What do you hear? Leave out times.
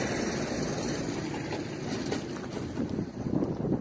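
A car passing on the street.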